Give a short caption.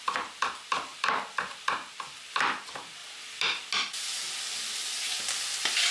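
Food sizzling in a stainless steel frying pan as a wooden spoon stirs it, with scraping clicks of the spoon against the pan.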